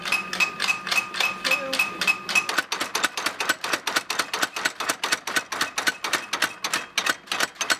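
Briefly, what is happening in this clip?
Power hammer striking a red-hot steel knife blank in rapid, even blows, drawing out the blade.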